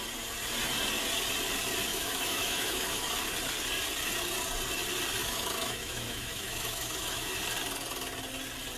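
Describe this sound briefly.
Clockwork spring motor of a 1930s Marx Dare Devil Flyer tin wind-up airplane whirring as it unwinds, spinning the propeller while the plane circles on its balance bar.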